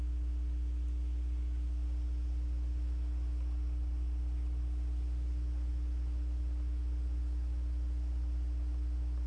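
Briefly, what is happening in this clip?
A steady, unchanging low hum with a fainter steady tone above it.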